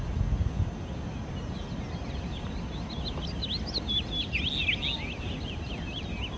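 A small songbird, the sikatan londo, singing a fast, jumbled run of high, sharp notes that starts about one and a half seconds in and is loudest in the middle, over a steady background hiss.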